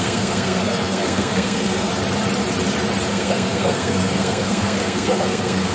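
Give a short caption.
Vada pieces sizzling in masala in an aluminium kadai while a slotted metal spatula stirs them, scraping and clicking against the pan.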